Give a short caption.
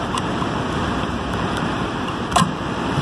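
Small metal clicks and scrapes of a test light's probe tip and a small screwdriver picking at the melted fuse remains in a car amplifier's fuse holder, over a steady background hiss. Three sharper clicks stand out.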